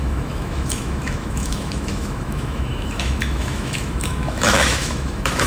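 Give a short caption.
Eating sounds: chewing and biting into a seaweed-wrapped onigiri, with small clicks of a fork and plastic food containers.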